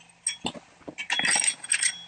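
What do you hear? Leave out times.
Metal clinks and scrapes as a screwdriver works at the springs and shoes of a chainsaw's centrifugal clutch. They come in a few short clusters.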